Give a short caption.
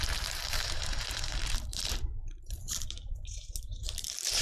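Crunchy bingsu slime being handled, its beads giving a dense crackling crunch close to the microphone.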